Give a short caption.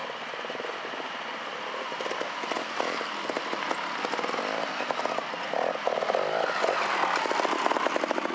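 Trials motorcycle engine running and revving in short bursts.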